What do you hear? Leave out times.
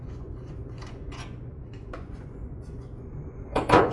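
Socket ratchet clicking as it works the mounting bolts of a pressure washer's pump and motor.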